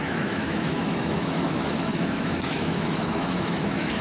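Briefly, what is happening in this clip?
Handheld gas blowtorch burning steadily with a constant hiss of flame as it singes the skin of raw chicken.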